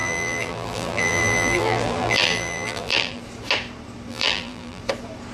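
Microwave oven beeping that its cycle is done: two long, steady high beeps in the first two seconds. Then a knife chops strawberries on a cutting board, five sharp knocks about two-thirds of a second apart.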